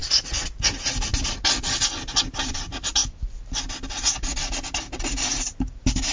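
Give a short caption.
Irregular scratching and rubbing noise, like something dragged or rubbed against a surface, broken by a few short pauses.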